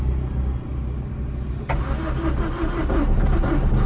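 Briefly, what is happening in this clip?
Maruti Suzuki Ritz engine cranking over and over on its starter motor without catching, a hard start after about four months standing unused.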